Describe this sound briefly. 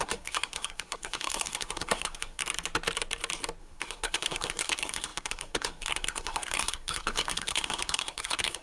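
Continuous fast typing on a Keychron K8 mechanical keyboard with tactile Gateron Brown switches and ABS keycaps: a dense stream of key clacks with a few brief pauses.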